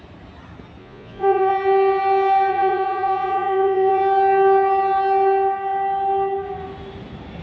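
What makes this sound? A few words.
electric locomotive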